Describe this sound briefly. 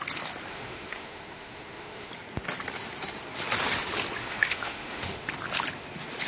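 Shallow stream water sloshing and splashing around feet in flip-flops wading over stones, in irregular bursts.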